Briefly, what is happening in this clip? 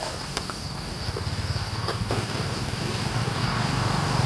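Steady insect chorus in forest, a high pulsing buzz that runs without a break.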